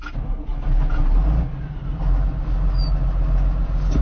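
A tractor's diesel engine running, heard from inside the cab. It comes up loud about half a second in and then runs steadily.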